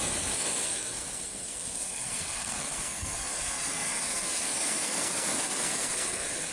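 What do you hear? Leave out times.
Small sea waves breaking and washing up a sandy shore.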